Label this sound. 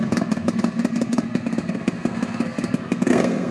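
model airplane engine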